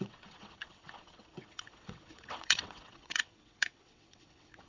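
Utility knife blade cutting through a small clear plastic syringe barrel against a wooden board: irregular crunching and clicking, with three sharp cracks between about two and a half and four seconds in.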